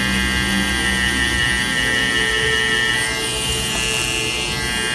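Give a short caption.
Electric tattoo machine running with a steady buzz, with two sharp clicks in the later part.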